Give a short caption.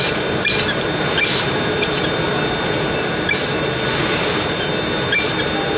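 A laparoscopic suction cannula sucking fluid and air from the operative field, giving many short, irregular high squeaks and clicks over a faint steady hum of operating-room equipment.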